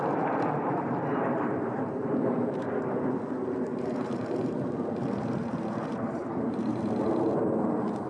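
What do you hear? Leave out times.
Jet noise from the Blue Impulse formation of Kawasaki T-4 trainers flying overhead, a continuous rushing sound with sweeping rises and falls in pitch as the aircraft pass.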